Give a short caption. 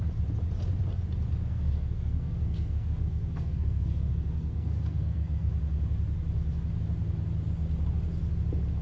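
Off-road SUV engine and drivetrain rumbling low and steady at crawling speed on a rough dirt trail.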